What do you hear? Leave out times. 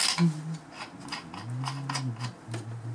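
Metal gas fittings being handled.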